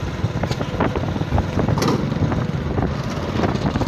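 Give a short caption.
Wind rumbling on the microphone, with scattered bumps and knocks from the camera being carried along.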